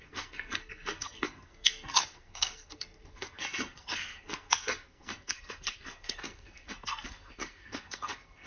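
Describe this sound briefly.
Close-up wet chewing and lip-smacking of soft, fatty lamb tail, a steady run of irregular short smacks and squelches.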